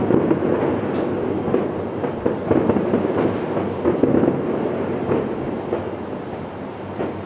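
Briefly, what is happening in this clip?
Fireworks finale heard from far off.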